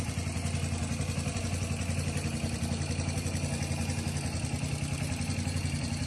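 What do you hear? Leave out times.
Kick-starting a 1985 Yamaha SR single-cylinder four-stroke motorcycle: a few short knocks and clatters.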